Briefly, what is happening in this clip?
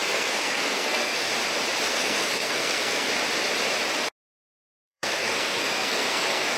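Whitewater in a river hole, rushing loudly and evenly.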